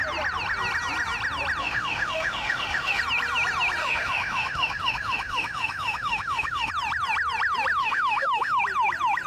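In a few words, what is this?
siren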